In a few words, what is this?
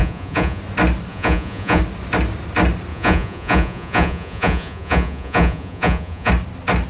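espresso machine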